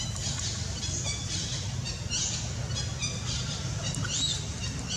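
High-pitched chirping and squeaking calls in quick series, several a second, with one rising-and-falling squeal about four seconds in, over a steady low rumble.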